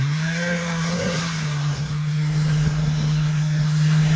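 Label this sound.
snowmobile engine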